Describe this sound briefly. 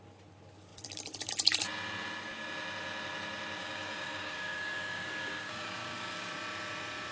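A metal spoon stirs seasoning into a bowl of raw vegetables.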